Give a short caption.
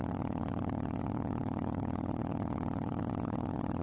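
Harley-Davidson Forty-Eight's 1200 cc air-cooled V-twin running loud through Vance & Hines pipes at a steady pace.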